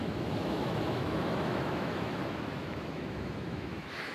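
Surf washing up the beach, with wind buffeting the microphone. The rush swells about a second in and eases off near the end.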